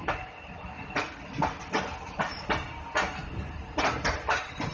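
Passenger coach wheels running over the track, heard from the coach window: a low rumble with sharp, uneven clacks, two or three a second, as the wheels cross rail joints and points.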